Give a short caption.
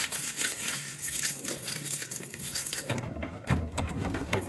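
A ring of keys jangling and clicking against a doorknob as a key is worked into its lock.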